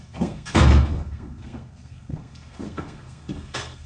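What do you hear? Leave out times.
Someone moving about a shop, rummaging and handling tools and gear: scattered knocks, clunks and rattles.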